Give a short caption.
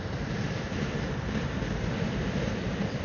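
Steady road and wind noise of a car driving at speed on a paved highway, heard from inside the car.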